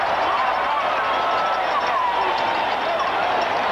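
Large stadium crowd cheering at a made field goal: a steady roar of many voices, with a few single shouts standing out.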